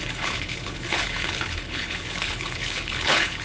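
A plastic bubble mailer being torn open by hand: the plastic crinkles as it is pulled, and a short sharp rip about three seconds in is the loudest sound.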